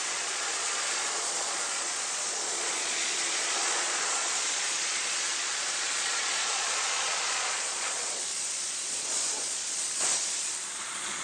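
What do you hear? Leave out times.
Aerogommage (low-pressure abrasive blasting) nozzle hissing steadily as it blasts the finish off a wooden kitchen cabinet door.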